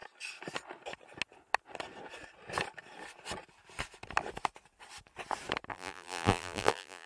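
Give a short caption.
Camera handling noise: irregular scraping, rubbing and sharp clicks of the camera and its mount being moved, close to the microphone.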